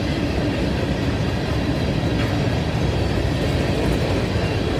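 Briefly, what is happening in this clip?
BNSF freight train of covered grain hopper cars rolling past, a steady rumble of steel wheels on the rails.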